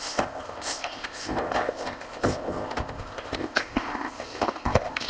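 Stunt scooter wheels rolling on skatepark concrete, with repeated sharp clacks from the scooters. The sound cuts off suddenly near the end.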